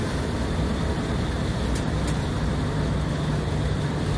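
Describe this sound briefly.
A bus engine running with road noise, heard from inside the cab as the bus drives along.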